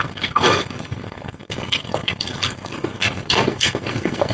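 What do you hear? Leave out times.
Two people eating water-soaked rice (panta bhat) by hand: a steady run of short, irregular wet smacks and clicks from chewing and from fingers mixing the soaked rice.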